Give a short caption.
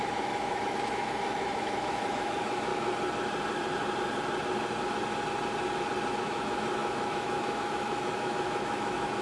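Steady mechanical hum with a constant mid-high tone over a light hiss, unchanging throughout.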